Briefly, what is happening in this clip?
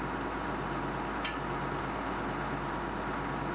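A loader's engine idling steadily.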